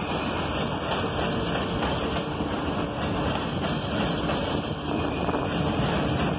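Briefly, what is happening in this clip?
New York City Subway R160 train running into a station and slowing to a stop: steady wheel-on-rail rumble under the whine of its electric traction motors, several steady tones sounding together. The noise slowly fades as the train slows.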